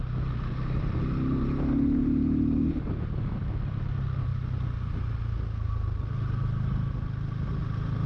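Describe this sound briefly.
Sport motorcycle engine running while riding in traffic.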